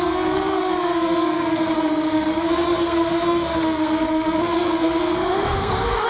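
Walkera F210 racing quadcopter's brushless motors and propellers whining steadily in flight, close to its onboard camera, the pitch wavering slightly. About six seconds in, the pitch splits and swoops as the motors change speed in a sharp bank toward the grass, with a brief low rumble.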